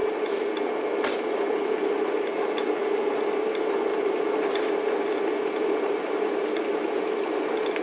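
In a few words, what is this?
binding machine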